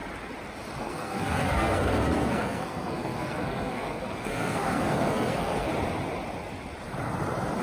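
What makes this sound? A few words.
sea waves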